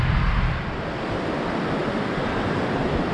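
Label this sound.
surf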